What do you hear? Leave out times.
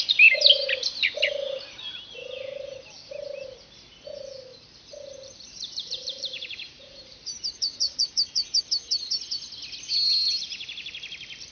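Dawn chorus of songbirds.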